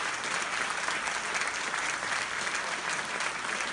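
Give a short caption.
Large audience applauding steadily, with voices calling out over the clapping.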